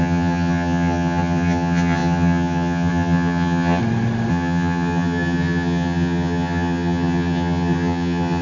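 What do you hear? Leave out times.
Crawler bulldozer's diesel engine running as it drags logs on its winch cable.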